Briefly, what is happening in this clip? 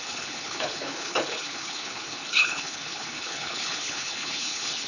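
Tori (gourd) curry sizzling steadily in its oil in a nonstick pan over a gas flame, in its final frying-down stage, with a few short sharp pops.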